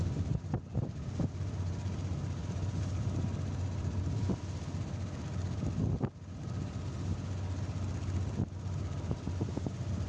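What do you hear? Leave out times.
Pole-and-line tuna boat's engine running steadily under way, a low drone with water rushing along the hull and spraying at the stern.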